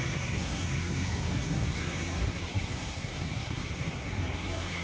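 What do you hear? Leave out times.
A pressure washer runs with a steady hum.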